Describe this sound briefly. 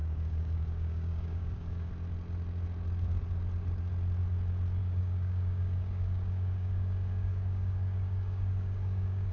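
Honda Super Cub C125's single-cylinder four-stroke engine and exhaust running steadily while riding, picked up by a recorder mounted on the bike.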